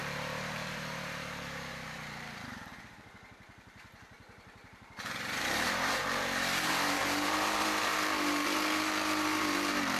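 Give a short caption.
Honda Rubicon 520 ATV's single-cylinder engine pulling the machine on Camso X4S tracks through deep snow.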